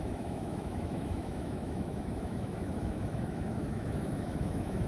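Wind rumbling unevenly on the microphone over the steady wash of surf on the beach.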